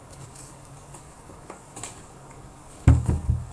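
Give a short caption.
Large zucchini being handled and set down on a wooden cutting board.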